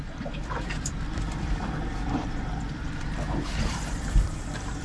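Steady low rumble of a small boat out on the water, with a sharp knock at the very start and another about four seconds in.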